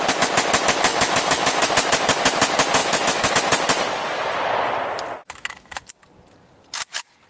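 Rapid gunfire, about ten shots a second for some four seconds, dying away into its echo; then a few separate shots, and the rapid fire starts again near the end.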